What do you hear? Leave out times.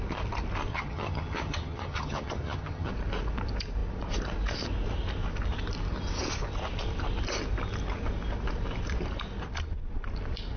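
Close-miked biting and wet chewing of braised pork large intestine: a run of irregular soft, sticky mouth clicks and smacks, with a few louder wet bites.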